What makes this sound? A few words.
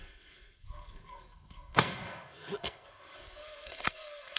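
gunshot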